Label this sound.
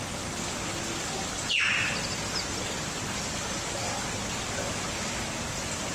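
animal call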